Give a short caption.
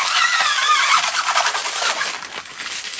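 An inflated plastic packing air cushion rubbed along the stainless-steel fret ends of an electric guitar's neck, a check for sharp fret edges.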